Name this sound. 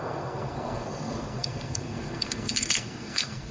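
pistol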